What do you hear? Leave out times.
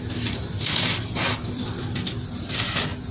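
Dry cement lumps crumbled and crushed between bare hands, with irregular gritty crunches and dry powder trickling out of the fingers onto a heap of loose cement.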